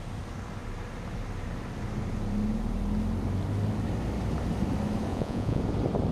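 Car driving on asphalt, heard from inside: low engine hum and road rumble, getting gradually louder.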